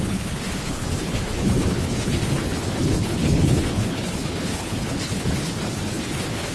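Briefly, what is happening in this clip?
Thunderstorm.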